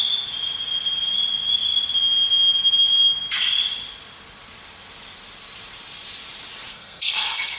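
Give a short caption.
Solo violin playing very high harmonics, the string touched with the fingernail: three separate gestures, each opening with a scratchy attack.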